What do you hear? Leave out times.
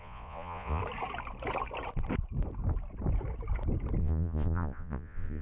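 A GoPro action camera splashes into a swimming pool and sinks, heard from the camera's own microphone.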